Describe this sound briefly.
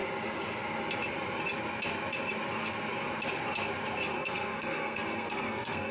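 A metal spoon clinks and scrapes against a ceramic plate and a metal pan as grated cheese is added to a simmering milk sauce and stirred.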